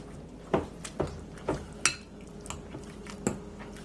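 Wire potato masher clinking against a glass bowl as it mashes bread, in a string of irregular taps.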